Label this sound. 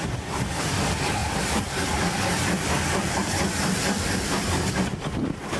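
steam whistle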